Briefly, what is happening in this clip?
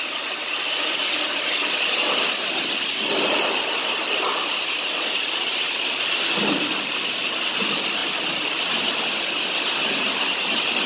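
High-pressure water spray washing down a semi truck, a steady hiss with water splashing off the truck and floor.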